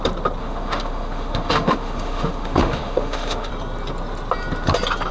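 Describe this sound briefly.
Vehicle interior while driving.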